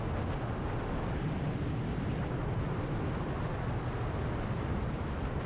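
Wind rushing over the microphone of a center-console boat running across open water, over the engine and hull noise. The noise is loud and steady, heaviest in the low end.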